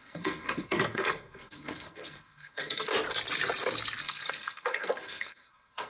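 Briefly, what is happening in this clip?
Hands servicing an oil burner's fuel pump: a rag wiping, small metal parts clicking and scraping, and fuel oil trickling and dripping into a catch cup with the pump cover off.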